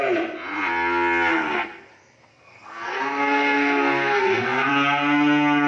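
Young beef cattle mooing: a run of long, drawn-out moos one after another, with a brief silence a little over one and a half seconds in.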